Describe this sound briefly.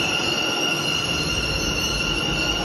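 Bengaluru Namma Metro train running along the platform and pulling in, a steady high-pitched whine over the rumble of the train.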